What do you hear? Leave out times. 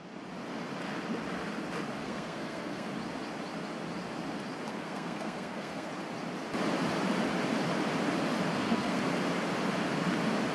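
Steady rush of a shallow rocky stream flowing over stones.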